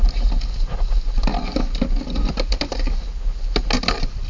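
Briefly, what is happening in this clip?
Gloved hands unhooking a small fish on a plastic kayak: irregular clicks, taps and rustles of glove, hook, line and rod, over a steady low wind rumble on the microphone.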